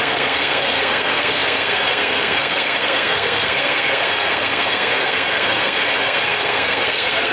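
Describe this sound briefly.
Freight train of tank cars rolling past at steady speed: continuous steel-wheel rumble and rattle on the rails, with a thin steady wheel squeal and a few brief sharp clicks from the wheels and trucks.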